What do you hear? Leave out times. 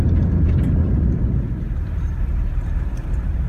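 Cabin noise inside a moving vehicle: a steady low rumble of engine and tyres on the road.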